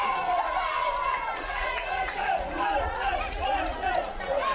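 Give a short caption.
Many voices shouting and cheering at once at a football match: a crowd celebrating a goal.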